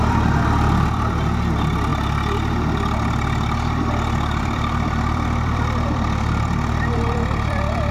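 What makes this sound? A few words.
tractor engine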